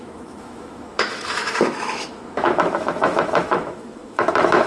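Round metal cake pan full of batter being tapped and jiggled against a plastic board to settle the batter and knock out air bubbles: two quick runs of small rattling knocks, about eight a second, after a brief scrape about a second in.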